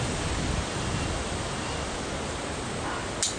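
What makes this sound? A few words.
rooster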